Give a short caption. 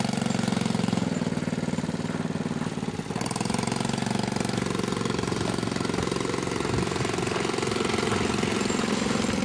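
Small youth ATV engine running as the quad is ridden around, its note stepping up and down with the throttle. It is loudest in the first part and fades for a while as the quad moves farther off.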